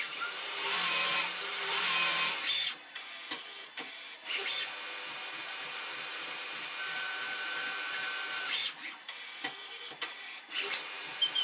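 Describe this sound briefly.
Tormach CNC lathe machining bar stock, sped up fourfold.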